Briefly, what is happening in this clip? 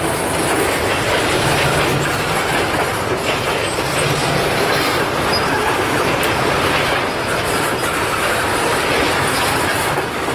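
Hooded steel-coil cars of a Norfolk Southern freight train rolling past close by: a steady, loud rolling noise of steel wheels on rail.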